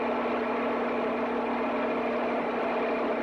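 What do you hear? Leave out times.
Papp noble-gas engine running at a steady speed: a constant, loud pitched hum that does not rise or fall.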